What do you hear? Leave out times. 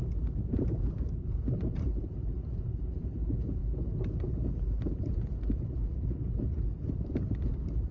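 Car driving along a city road: a steady low rumble of engine and road noise, with scattered light knocks.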